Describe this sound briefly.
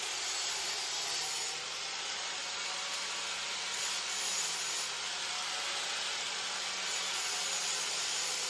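Electric angle grinder grinding steel: a steady gritty hiss over the motor's hum, its pitch sagging and recovering as the disc is pressed onto the metal. The steel is being ground clean to bare metal for MIG welding.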